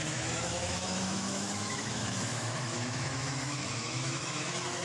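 Several figure-8 stock cars' engines running and revving together, their pitch rising and falling as the cars race around and past, with tyres squealing and skidding.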